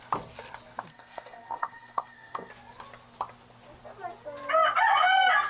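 A rooster crowing once, about five seconds in: a loud call of roughly two seconds that settles into a held steady note before breaking off. Before it, only scattered faint clicks.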